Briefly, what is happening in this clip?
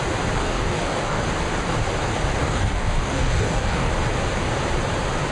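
Creek water rushing and splashing down a rocky cascade in a steady hiss.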